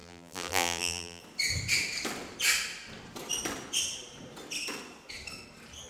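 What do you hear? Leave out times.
Squash rally.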